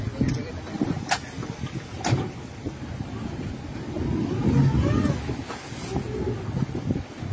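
Speedboat engine running at low throttle as the boat manoeuvres alongside a jetty, with water churning around the hull and wind on the microphone. Two sharp knocks about a second apart near the start.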